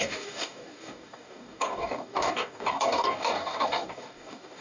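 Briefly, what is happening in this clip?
Irregular clicks and knocks from hand work on plastic water pipes and their wall fittings.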